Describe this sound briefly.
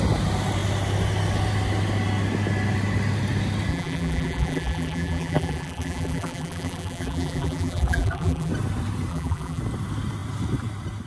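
White 4-270 four-wheel-drive tractor's Caterpillar 3208 V8 diesel working under steady load, pulling a strip-till bar in the ground.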